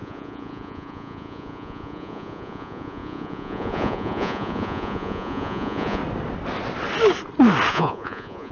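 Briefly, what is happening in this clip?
Motorcycle riding in city traffic, with steady engine and road noise picked up by a helmet camera.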